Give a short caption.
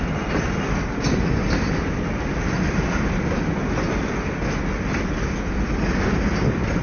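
Goods train of covered wagons rolling steadily past: a continuous loud rumble of wheels on the rails, with the clickety-clack of wheels running over rail joints.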